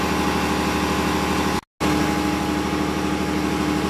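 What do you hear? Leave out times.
Steady drone of ship's engine-room machinery running, a constant hum with several steady tones and no change in speed.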